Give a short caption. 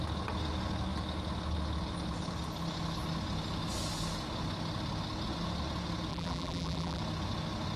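Volvo Olympian double-decker bus with a Volvo D10A straight-six diesel.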